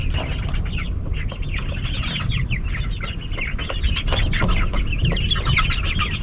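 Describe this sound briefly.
A flock of Cornish broiler chickens peeping and clucking, many short high calls overlapping and falling in pitch.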